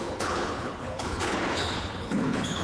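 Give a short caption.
Squash rally.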